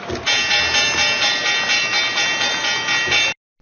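Channel intro sting: a rising whoosh swells into a held, bright chord of many high ringing tones, which cuts off suddenly about three and a half seconds in.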